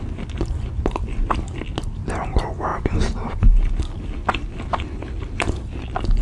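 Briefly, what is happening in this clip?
Close-miked chewing and wet mouth clicks of a person eating a meal, with many sharp clicks throughout.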